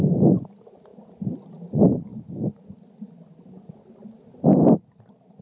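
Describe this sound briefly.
Muffled underwater sound picked up through an iPhone's sealed Lifeproof case: water sloshing and gurgling in long swells, with many dull knocks.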